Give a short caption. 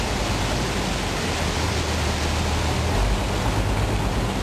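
Concrete mixer running while wet concrete slides down its chute and drops through a steel grate into a hopper: a steady rushing noise over a low engine hum that shifts in pitch several times as the engine speed changes.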